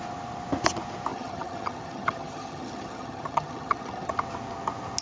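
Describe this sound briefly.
An Atwater Kent 10B breadboard radio's horn speaker gives a steady high whistle with scattered crackles and pops of static, the sound of the set on but not yet tuned to a station.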